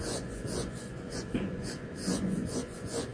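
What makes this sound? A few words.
marker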